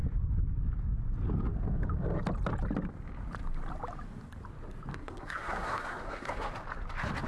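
Wind buffeting the microphone in a heavy low rumble, with scattered knocks of gear against a plastic kayak hull. About five seconds in, a rougher hiss sets in.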